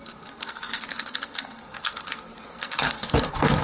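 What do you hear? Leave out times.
A 3x3 speedcube being turned rapidly by hand: a fast, uneven run of small plastic clicks and clacks that grows busier.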